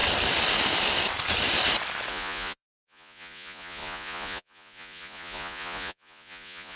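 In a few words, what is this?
spray can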